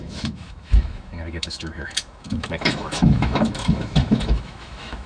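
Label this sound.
impact driver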